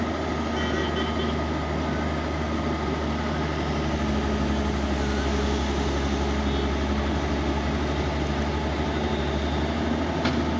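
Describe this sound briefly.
An L&T-Komatsu crawler excavator's diesel engine runs steadily while the boom and bucket are worked.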